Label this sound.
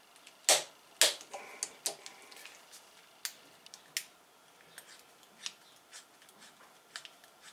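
torque wrench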